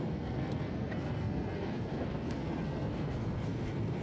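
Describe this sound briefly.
A train of four-wheeled goods wagons rolls past at close range: a steady, loud rumble with wheels clicking over the rail joints.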